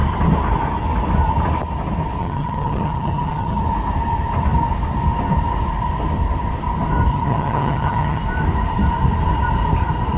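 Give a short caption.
Singapore MRT train running, heard from inside the carriage: a steady low rumble of wheels on track with a continuous whine over it.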